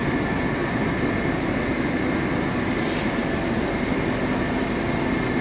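Steady rushing background noise with a faint hum, as from an aquarium hall's ventilation and pump machinery, with a short high hiss about two and a half seconds in.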